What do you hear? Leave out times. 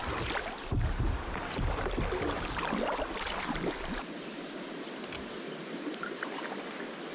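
Kayak paddle strokes splashing in the water, each blade dip and pull making a burst of splashing.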